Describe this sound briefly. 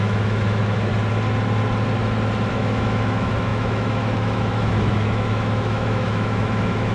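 Case tractor's diesel engine running steadily under load while powering a bale processor that shreds and blows out straw bedding.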